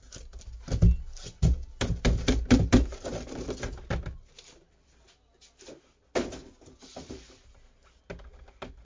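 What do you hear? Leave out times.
A cardboard shipping case being handled and opened by hand: a series of thunks as it is turned over and set down, with stretches of cardboard tearing and scraping.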